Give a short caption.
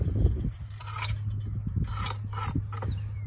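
Bricklaying with a small trowel: irregular sharp clicks, knocks and scrapes of steel on brick and mortar as bricks are set on the wall and tapped down.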